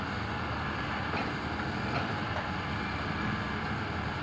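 Hitachi 310 hydraulic excavator's diesel engine running steadily under load as it loads padas rock into a dump truck, with a couple of short knocks as rock drops into the truck bed.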